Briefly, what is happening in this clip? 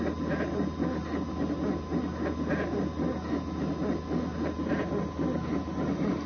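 Spindle of a CNC-converted Harbor Freight X2 mini mill running at 4500 RPM while a 3/8-inch three-flute carbide end mill bores a half-inch hole in an aluminium block: a steady, loud whir of the spindle mixed with the hissing rasp of the cutter throwing chips.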